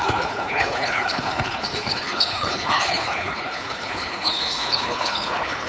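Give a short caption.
A basketball game in a large gym: a basketball bouncing on the hardwood court.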